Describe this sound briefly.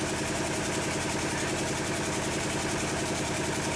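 An engine idling steadily, a constant even drone that does not change.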